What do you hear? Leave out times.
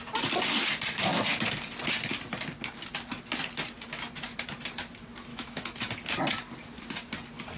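Small dogs (Chihuahuas) scrabbling about, their claws scratching and clicking on a plastic toilet tray and a tarp, with a few short whimpers.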